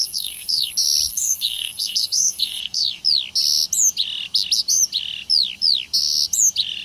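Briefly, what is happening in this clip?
Small birds chirping in a dense, continuous chorus of quick, short down-sweeping chirps.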